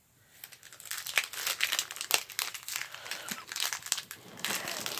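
Foil wrapper of a Pokémon booster pack being torn open and crinkled in the hands: a dense run of crackles that starts about half a second in.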